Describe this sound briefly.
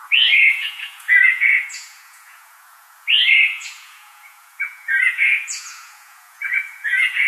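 A songbird singing.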